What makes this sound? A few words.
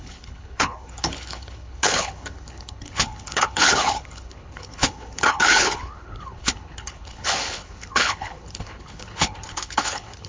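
hand tools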